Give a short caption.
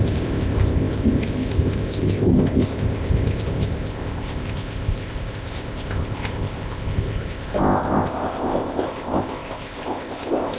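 Steady rain falling in a thunderstorm.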